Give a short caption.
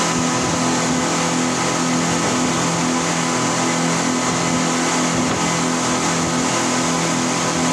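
Twin outboard motors of a speedboat running at speed, a steady drone over the rush of water from the wake.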